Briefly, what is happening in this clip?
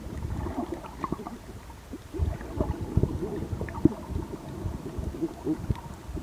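Muffled underwater sound from a camera held below the surface: low, irregular rumbling and soft knocks of water moving against the camera.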